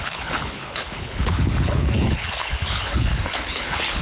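Footsteps on a paved road: a run of irregular light taps and scuffs from people walking.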